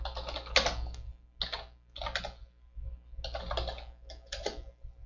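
Typing on a computer keyboard: irregular keystrokes in small runs, with short pauses between them.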